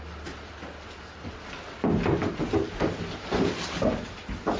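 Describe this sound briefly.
Leafy branches rustling and knocking as they are carried into a wooden shed.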